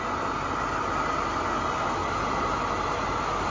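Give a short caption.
Hand-held hair dryer running steadily, blowing hot air onto a split air conditioner's iced-up evaporator coil to melt the ice.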